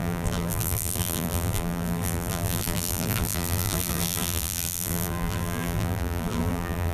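Hands handling phone packaging: scattered soft crackles and light clicks, thickening into a short rustle about four and a half seconds in, over a faint steady low hum.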